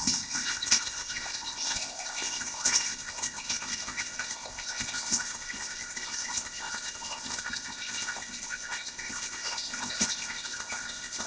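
Hot oil sizzling and crackling around unpopped popcorn kernels in a wok, with scattered small ticks. The kernels are heating up but have not started popping yet.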